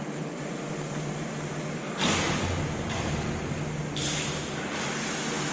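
Ice-arena ambience: a steady ventilation hum under a noisy hiss. About one and a half seconds in, a louder burst of hiss with a deep rumble starts suddenly, and a second hiss rises about three and a half seconds in.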